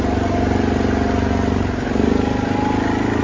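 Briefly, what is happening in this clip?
A motor vehicle's engine running while driving, its pitch rising and falling a little with the throttle.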